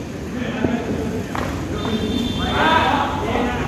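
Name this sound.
cricket bat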